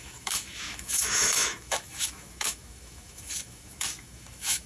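Tarot cards being handled by hand: faint, irregular taps and slides of card on card, about ten, with a slightly longer swish about one and a half seconds in.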